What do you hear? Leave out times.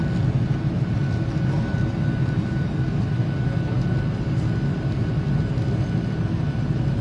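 Cabin noise of a Boeing 737-800 climbing after takeoff: its CFM56 turbofan engines running steadily at climb power, heard through the fuselage beside the wing as a loud, even low rumble with a thin steady whine on top.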